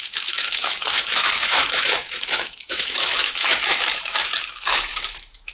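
A brown kraft-paper packet being handled, crinkled and torn open by hand: a run of rustling and tearing broken by a few short pauses.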